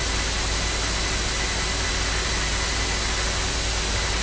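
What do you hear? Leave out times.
Steady hiss of microphone and recording noise, with a faint high electrical whine and a low hum underneath.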